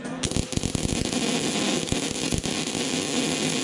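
MIG welder arc crackling and hissing steadily as it welds a new steel floor sheet into a dump truck box, striking up about half a second in after a low hum.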